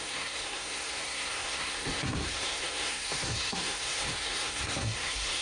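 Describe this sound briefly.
Octopus and vegetables sizzling in a frying pan as they are stir-fried, with a steady hiss. A plastic spatula scrapes and knocks against the pan while tossing them.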